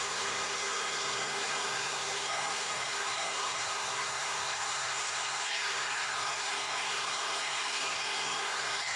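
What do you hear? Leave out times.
Router mounted in a router table running steadily with a constant whine, cutting a quarter-inch round-over along the edges of oak boards.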